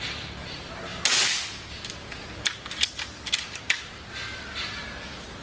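Seneca Sumatra 2500 .25-calibre pre-charged pneumatic air rifle firing one shot about a second in, a sharp crack that dies away over half a second, set at mid power on its power wheel. A few sharp clicks follow a second or so later, and the next shot begins right at the end.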